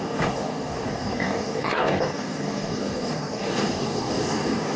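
A few light clicks and a louder knock of handled tools, then, from about three seconds in, a handheld butane blowtorch hissing steadily as its flame heats the polyethylene casing to soften it.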